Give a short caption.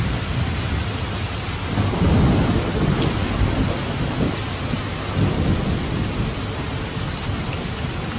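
Steady heavy rain falling on the ground.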